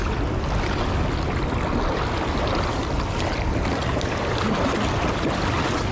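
Outdoor wind and sea noise: a steady rumbling hiss of wind on the microphone with water lapping. A few faint clicks come about four to five seconds in.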